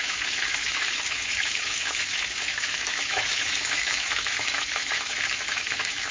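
Kingfish steaks shallow-frying in hot oil in a frying pan: a steady sizzle with fine crackling, the fish fried brown on both sides and ready to come out.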